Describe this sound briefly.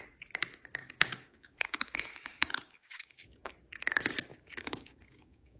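A cat chewing crunchy food right at the microphone: crunches and mouth clicks in short bursts.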